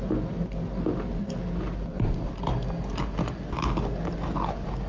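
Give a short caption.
Close-up chewing and biting of a cookie in cream.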